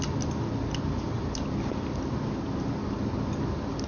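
A person chewing a mouthful of raw seafood wrapped in seaweed, with small wet mouth clicks scattered through, over a steady low room hum.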